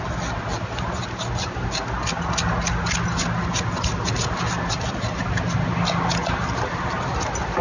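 Small hand brush sweeping metal chips off a milling-machine vise: a run of faint, quick scratchy strokes with chips ticking on the steel.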